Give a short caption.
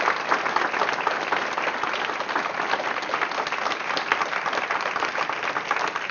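Audience applauding: a few scattered claps.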